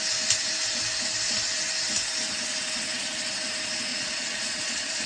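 VzBot 3D printer running a print: cooling fans whir with a steady tone while the stepper motors buzz as the toolhead moves over the bed.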